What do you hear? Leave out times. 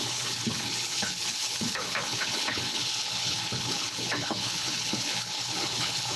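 Onions sautéing in hot oil in a pan.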